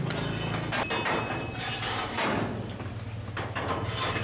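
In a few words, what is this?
knocks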